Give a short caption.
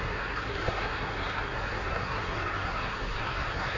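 Diesel engine of a heavily loaded Ford F-350 truck camper running steadily at low speed as it crawls a rocky 4x4 trail.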